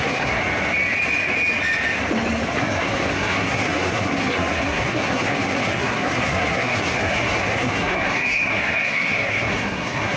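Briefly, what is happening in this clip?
SUZ 500 track-renewal train working steadily at close range, a dense continuous mechanical rumble.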